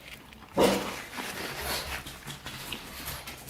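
A pug's sudden loud snort about half a second in, trailing off over the next two seconds.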